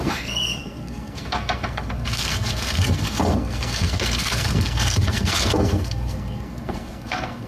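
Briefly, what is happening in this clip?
Refrigerator door pulled open, the bottles in its door shelves rattling and clinking against each other, after a short high squeak.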